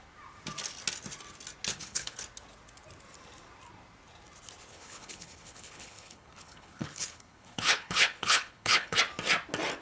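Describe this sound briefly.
Wooden sticks and a pencil scraping and rubbing across a sheet of paper. The strokes come in short bursts.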